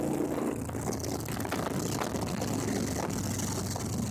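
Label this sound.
motorcycle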